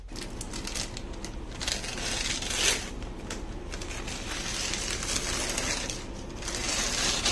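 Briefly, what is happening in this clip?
Sharp knife cutting through the woven backing of a piece of carpet from the back, a string of irregular small snaps as the blade severs the backing threads.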